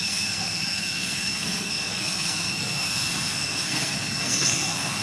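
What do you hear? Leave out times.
Outdoor ambience: a steady high-pitched drone and a low rumble.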